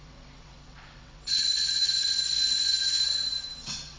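Altar bells rung at the elevation of the consecrated host: a loud, high, steady ring that starts about one and a half seconds in, lasts about two and a half seconds, and cuts off near the end.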